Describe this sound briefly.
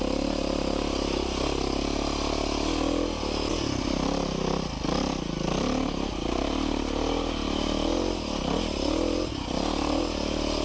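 Dirt bike engine running under constantly changing throttle, its pitch rising and falling as the revs come up and drop, with clatter and scraping from the bike working over rough trail.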